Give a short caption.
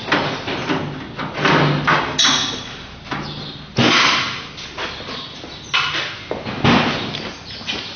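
Hammer blows on a sheet-steel strip being shaped over a steel bench edge.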